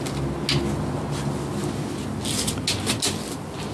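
A few light knocks and scuffs from handling a carved wooden block, with a louder knock near the end as it is set down on a wooden workbench.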